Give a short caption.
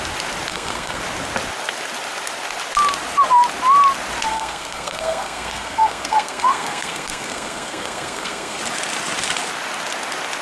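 Campfire hissing steadily.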